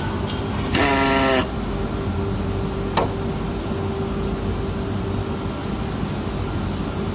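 Handheld pneumatic screwdriver running once for under a second, about half a second in: a hissing whine from the air motor. A sharp click follows a couple of seconds later, over a steady workshop hum.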